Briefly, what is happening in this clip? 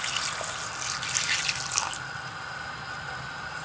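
Liquid poured in a steady thin stream into a pot of raw vegetables and bulgogi beef.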